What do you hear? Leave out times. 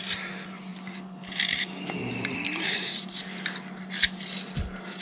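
Carving knife paring slices off a wooden figure: faint scraping cuts.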